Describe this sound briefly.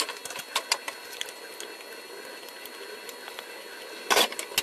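Kitchen handling sounds.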